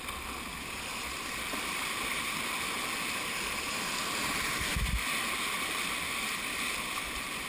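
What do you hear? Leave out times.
Whitewater rapids on a river running high, rushing and splashing steadily around a kayak.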